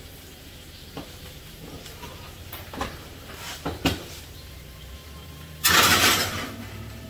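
An oven door being opened and a skillet of cornbread batter set on the metal oven rack: several light knocks and clanks of metal, then a loud noisy scrape lasting about a second, about five and a half seconds in.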